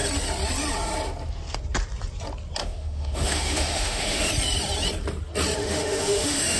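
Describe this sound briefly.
MN99S Defender 90 RC crawler's electric motor and gearbox whirring as it is driven, cutting out briefly several times as the throttle is let off.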